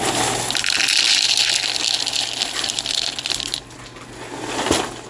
Sound effects > Objects / House appliances
FOODIngr-Samsung Galaxy Smartphone, CU Cereal, Pour Into Plastic Bowl Nicholas Judy TDC
Cereal being poured into plastic bowl.
bowl, cereal, foley, Phone-recording, plastic, pour